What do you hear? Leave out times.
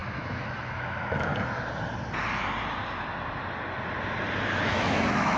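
Road traffic.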